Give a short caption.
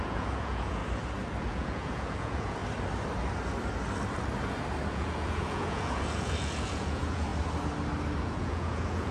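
Outdoor city ambience.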